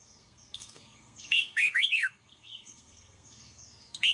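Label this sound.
bulbul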